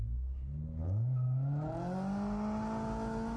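Car engine revving hard under acceleration through an aftermarket exhaust with a modified mid-pipe. The pitch climbs steeply, holds flat for about a second and a half against the rev limiter, then dips briefly near the end and starts climbing again. It is cutting out early, around 4,000–5,000 rpm, because the engine is still cold.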